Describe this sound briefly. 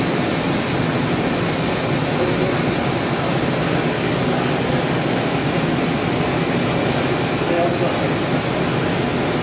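Makino V22 vertical machining center running with its spindle spinning at high speed, around 40,000 RPM: a steady, even whir that holds constant throughout.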